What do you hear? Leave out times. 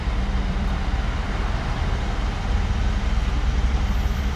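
Crane truck's engine running steadily with a low, even hum.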